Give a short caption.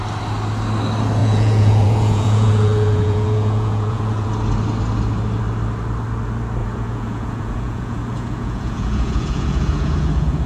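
Diesel locomotive of a New York & Atlantic Railway freight train running at a low, steady hum as it approaches, growing gradually louder.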